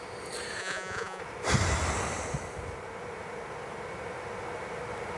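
Steady hiss of room noise with a faint steady hum, and a brief louder rush of noise about one and a half seconds in.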